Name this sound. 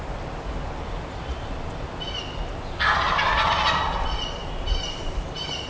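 turkey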